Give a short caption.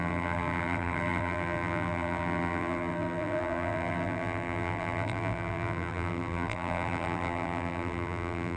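Porsche 911's air-cooled flat-six engine heard from inside the cockpit at racing speed. The revs climb under acceleration, break at gear changes and fall on braking into corners several times over.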